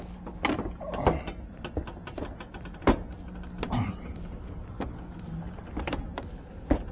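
Irregular sharp clicks and knocks of hands handling a top-load washer's plastic lid and control console, over a steady low hum.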